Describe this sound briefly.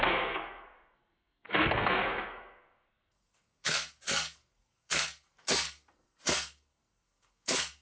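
Marushin AMT Automag gas blowback airsoft pistol firing semi-automatic, each shot a sharp crack with the slide cycling.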